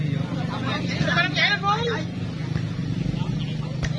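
A steady low engine hum runs throughout, with voices shouting briefly about one to two seconds in.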